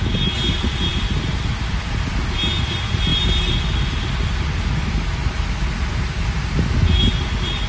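Car driving on a wet tunnel road, heard from inside the cabin: a steady low rumble of tyres and engine. Three times, at the start, about two and a half seconds in and near the end, high-pitched pulsing tones of honking car horns sound over it.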